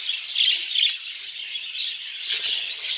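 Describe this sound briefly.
A flock of budgerigars chattering and warbling continuously, a dense mix of chirps and squawks with no pauses.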